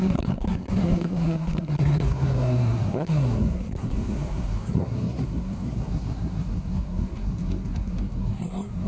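Sport motorcycle engine as the bike slows: its note falls steadily, jumps up in a few quick sweeps around three seconds in as it is shifted down, then settles to a low, steady running sound as the bike pulls over and stops.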